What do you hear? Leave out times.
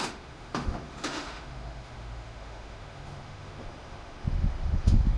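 Handling noise in a clothes dryer's sheet-metal cabinet.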